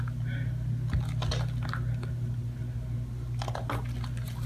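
Soapy hands rubbing together in thick, creamy lather, making irregular small wet squishes and clicks. A steady low hum runs underneath.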